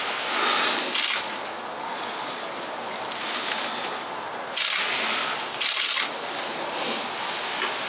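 Camera shutters firing in three short bursts: a brief one about a second in, another about four and a half seconds in, and a longer rattling run just after, over faint outdoor background noise.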